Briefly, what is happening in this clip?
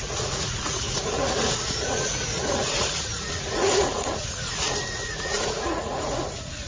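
Scale RC crawler truck's small electric motor and gear drive whining, rising and falling in pitch with the throttle, with the tyres scraping and crunching through loose dirt.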